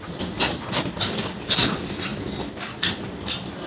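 Eating sounds: hands mixing and scooping biryani rice on plates and mouth smacking while chewing, a series of short wet clicks, the loudest just under two seconds in.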